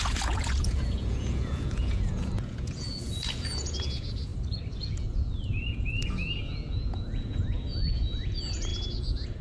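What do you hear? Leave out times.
Small songbirds chirping.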